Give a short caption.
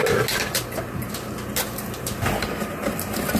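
Clicks and knocks of a plastic laptop-style case being handled and turned over on a wooden desk.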